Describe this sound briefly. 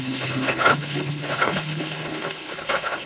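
Diced onion sizzling in hot oil in a frying pan, stirred with a silicone spatula that scrapes the pan, as the onion base of an aderezo starts to cook.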